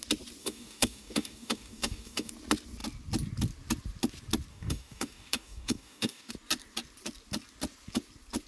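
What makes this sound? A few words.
digging tool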